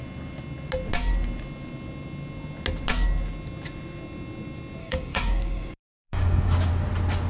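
Knurled steel hand punch pressed through a gasket, three times about two seconds apart, each press giving a sharp double snap with a short metallic ring. After a cut about six seconds in, a steady low hum.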